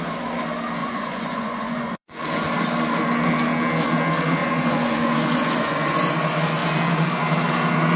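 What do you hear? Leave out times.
Robomow RM510 robotic lawn mower running, its electric motors giving a steady hum with several fixed tones.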